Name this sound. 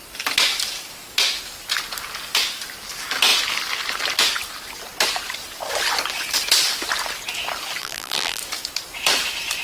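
knife on bamboo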